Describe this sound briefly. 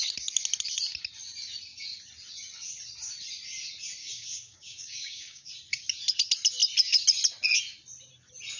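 Caged lovebird chattering in a long, very rapid trill of high chirps. The chattering starts and stops.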